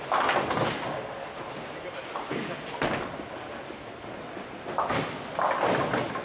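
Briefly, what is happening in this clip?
Bowling alley ambience: indistinct voices of nearby bowlers, with occasional sharp knocks of balls and pins.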